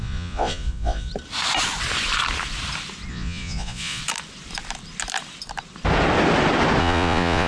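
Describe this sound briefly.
Small clicks, knocks and rustles of food being handled in a metal camping pot.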